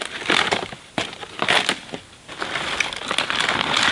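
Dry sticks and bark being handled and piled into a fire ring to lay a fire: a few sharp crunches and snaps, then a longer crinkling rustle in the second half.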